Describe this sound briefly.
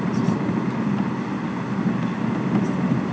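Low, steady rumble of distant thunder during a thunderstorm, with a few faint ticks above it.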